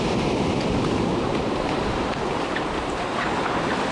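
Surf washing in over a sandy beach, a steady rush of breaking waves and foaming swash, with wind buffeting the microphone and a few faint ticks.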